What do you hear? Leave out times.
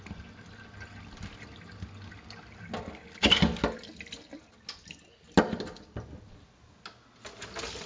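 A run of short, sharp scraping strokes.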